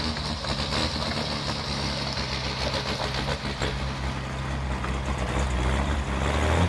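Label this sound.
truck engine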